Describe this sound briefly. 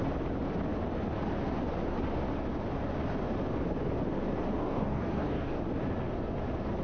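Helicopter engine and rotor running loud and steady while it hovers low, heard from inside the cabin with the door open.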